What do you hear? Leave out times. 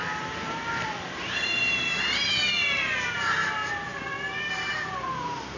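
Two cats yowling at each other in an aggressive standoff.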